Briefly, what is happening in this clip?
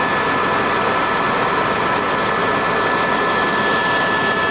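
Helicopter turbine engine and rotors heard inside the cabin in flight: a steady loud noise with a few constant whining tones.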